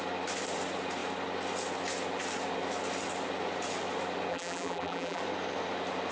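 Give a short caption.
Persian kitten playing with toys on a wooden floor: irregular short scratchy rustles and taps from paws and toys.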